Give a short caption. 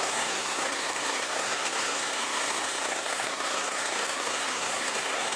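Large crane-fed wood chipper chipping brushwood and branches: a loud, continuous, dense rattling crackle of wood being cut, over the steady drone of its engine.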